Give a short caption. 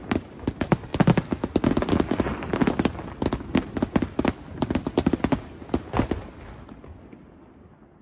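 Fireworks display.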